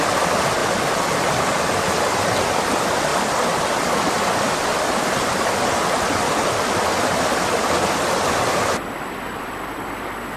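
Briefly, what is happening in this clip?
Stream water rushing steadily over a stony bed.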